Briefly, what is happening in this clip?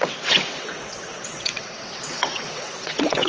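Kayak paddle strokes swishing and splashing through the water.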